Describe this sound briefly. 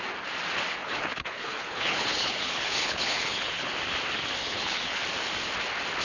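Wind buffeting the microphone of a bicycle-mounted camera coming down a steep hill, a steady rushing noise.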